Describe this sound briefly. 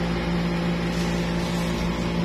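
Steady machine hum: one constant low droning pitch with overtones, unchanging throughout.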